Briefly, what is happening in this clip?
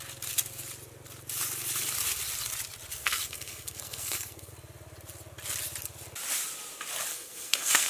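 Dry bamboo leaves and kindling catching fire and crackling, with sharp snaps and the crunch of dry leaf litter.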